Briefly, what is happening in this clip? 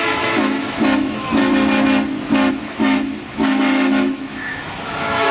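Truck air horns sounding a quick series of about six short, chord-like blasts.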